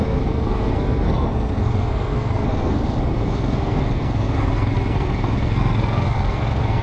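Motorcycle engine running steadily while riding along at a cruise, heard from on the bike as an even, low drone under a rush of road noise.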